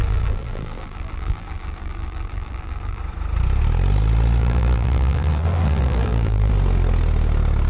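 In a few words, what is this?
tractor engine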